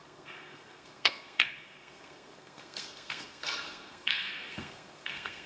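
Snooker cue tip striking the cue ball with a sharp click, then a second sharp click a third of a second later as the cue ball hits the blue. Several softer knocks with a short hiss follow over the next few seconds.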